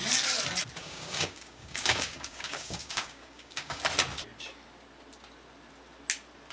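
Large cardboard shipping box being opened by hand: flaps pulled up, scraping and rustling, with several sharp crackles. It settles to a quieter rustle after about four and a half seconds, with one sharp click near the end.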